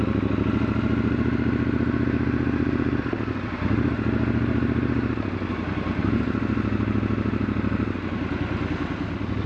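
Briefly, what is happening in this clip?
Triumph Scrambler 1200 XC's parallel-twin engine pulling away and accelerating.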